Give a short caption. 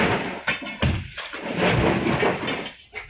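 Long poles scraping and jabbing at a compacted volcanic sand cliff face, with loose sand and grit coming down in irregular short rushes.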